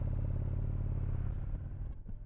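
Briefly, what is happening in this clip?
Motorcycle engine pulling away under acceleration.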